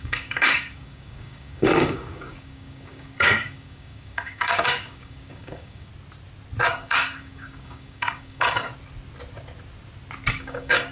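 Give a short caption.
Light knocks and clicks from a skateboard deck and its hardware being handled on a wooden table, about a dozen separate taps at irregular intervals.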